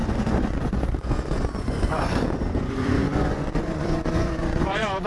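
Polaris SKS 700 snowmobile's two-stroke twin engine running under way on the trail, its pitch sagging and then climbing slowly as the throttle changes, over a rough running noise from the track.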